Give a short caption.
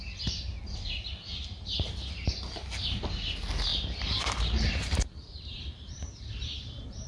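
Outdoor ambience with small birds chirping over and over, a low rumble underneath and a few sharp clicks.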